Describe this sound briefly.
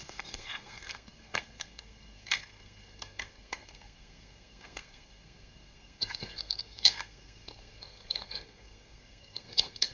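Hands handling a chocolate surprise egg and its plastic toy capsule: scattered sharp clicks and taps of hard plastic against the table, with short spells of rustling between them.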